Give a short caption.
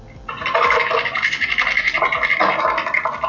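Thin wire scraping rapidly back and forth inside the small fuel and air passages of a generator carburetor, metal rubbing on metal, to clear dirt out of them.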